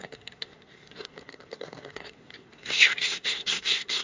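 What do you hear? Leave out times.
A small file rasping against the edge of a small steel ring.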